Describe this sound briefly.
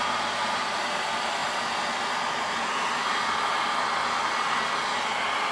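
Handheld heat gun blowing steadily over wet acrylic paint, warming the silicone oil so that cells rise through the top layer.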